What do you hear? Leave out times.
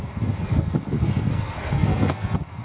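Heavy truck engine running at low speed, hauling a house on a trailer along a gravel road, with gusts of wind rumbling on the microphone.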